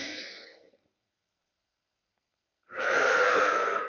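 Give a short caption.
A woman breathing audibly while holding one-legged balances: three separate breaths with silence between them.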